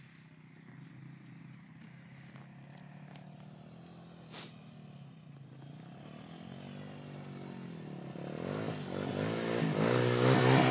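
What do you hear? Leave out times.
Quad bike engines running and revving as ATVs ride over snow.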